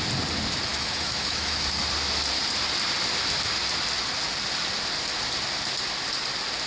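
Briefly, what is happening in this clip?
Heavy rain falling steadily on roofs and a wooden balcony, a dense hiss with scattered ticks of single drops.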